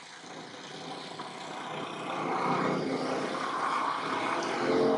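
A motor vehicle passing, its noise growing steadily louder toward the end.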